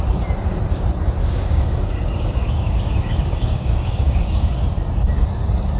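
Low rumble of wind on the microphone, with faint birds chirping in the background, including a quick run of chirps about two and a half seconds in and more near the end.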